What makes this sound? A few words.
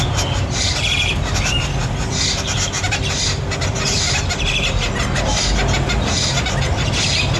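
bird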